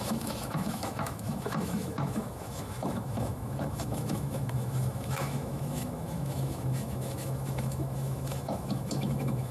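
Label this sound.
intake manifold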